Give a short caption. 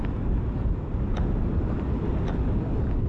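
Wind buffeting the phone's microphone: a loud, steady low rumble.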